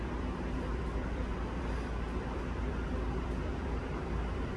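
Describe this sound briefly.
Steady hum inside a light-rail car, with ventilation and heating noise and several low steady tones.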